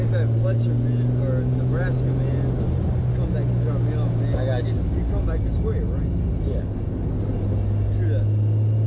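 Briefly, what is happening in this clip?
Turbocharged 2JZ-GTE inline-six of a 1996 Lexus SC300, heard from inside the cabin.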